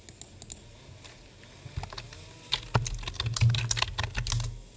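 Typing on a computer keyboard: a few scattered keystrokes, then a quicker run of keystrokes starting about one and a half seconds in and lasting about three seconds.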